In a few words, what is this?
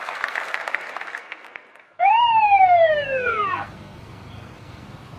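siren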